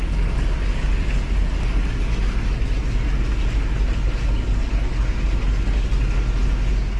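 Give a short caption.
Steady rushing noise over a deep rumble, heard out on the deck of a moving ferry: wind on the microphone, the ship's engines and water churning in the open-air bath.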